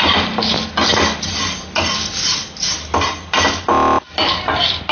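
Spatula scraping and stirring dried red chillies and cumin seeds around a dry nonstick kadai, in quick strokes about twice a second, as the spices dry-roast without oil.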